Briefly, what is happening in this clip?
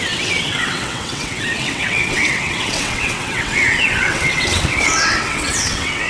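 Wild birds singing and calling, many short chirps and trills overlapping throughout, over a faint outdoor hiss.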